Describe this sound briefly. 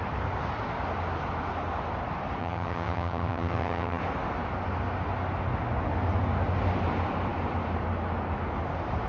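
Steady road and tyre noise from a car travelling at highway speed, with a low rumble underneath.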